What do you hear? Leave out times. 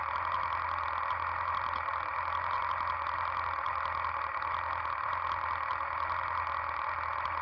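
Suzuki Inazuma 750's inline-four engine idling steadily at a standstill, its carburettors freshly adjusted.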